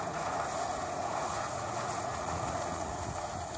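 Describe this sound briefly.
A 2017 Spartan Metro Star fire pumper's diesel engine running steadily as the truck pulls out, with a couple of short air-brake hisses.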